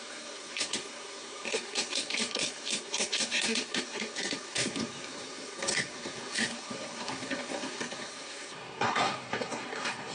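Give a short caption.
Sharp clicks and knocks of hardwood strips and steel bar clamps being set and tightened on a walnut and purpleheart glue-up.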